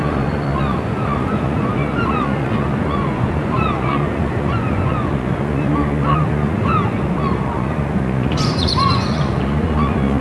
The songs of the seagulls during their evening congregation over the Royal Pavilion. The occasional rattle that can be heard to the left comes from the leaves of a nearby palm tree.
The City of Brighton and Hove, UK, 31 March 2015, ~19:00